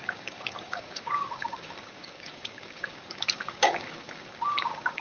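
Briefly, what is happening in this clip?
Thick massaman curry simmering in a pan.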